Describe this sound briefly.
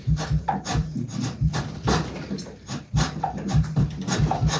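Hand blade shaving a wooden axe handle, many short scraping strokes with brief pauses as curled shavings come off the grain.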